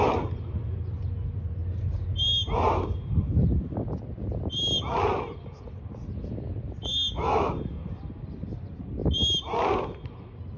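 A short, shrill whistle blast about every two and a half seconds, five times, each followed at once by a group of men shouting together in unison on the drill count.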